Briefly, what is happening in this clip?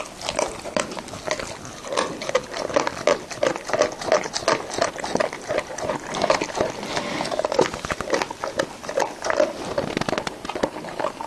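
Newfoundland dogs gnawing a pink chew.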